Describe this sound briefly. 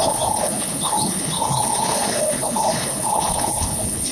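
Bush ambience at a waterhole.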